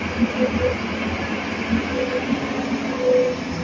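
Tata Hitachi hydraulic excavator working: a steady diesel rumble with short whining tones coming and going.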